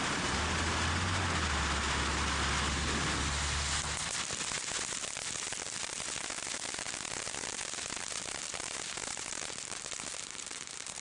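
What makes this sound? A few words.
firework fountain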